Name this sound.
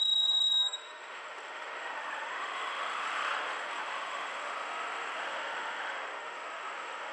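brakes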